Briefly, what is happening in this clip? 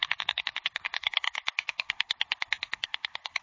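White storks on the nest.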